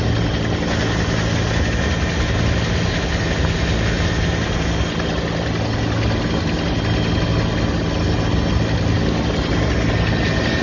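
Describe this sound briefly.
Rescue helicopter hovering, heard through its open cabin door: steady rotor and engine noise with a thin, high, steady whine above it and rushing air.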